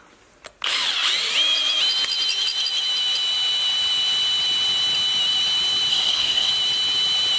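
Electric drill with a freshly bench-ground twist bit boring through a rusty metal plate. The motor starts about half a second in, rises to a steady high whine while the bit cuts, then winds down and stops near the end. The bit is cutting properly now that it has been sharpened.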